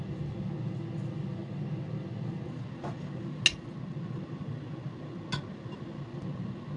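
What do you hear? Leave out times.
A PT-1 primus stove's fuel tank and a metal rod clinking against a glass bowl of water a few times, with two short stretches of water sloshing as the tank is moved, over a steady low hum.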